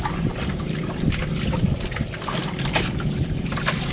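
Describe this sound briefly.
Wind rumbling on the microphone over a faint steady hum, with scattered light clicks and clatters of a ladle, pot and bowl being handled at a portable stove.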